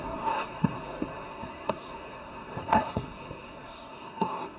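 Knife cutting a tomato on a cutting board: scattered light knocks of the blade meeting the board, with one sharper knock about three seconds in.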